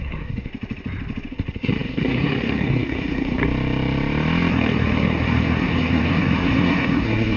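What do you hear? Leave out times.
Dirt bike engine.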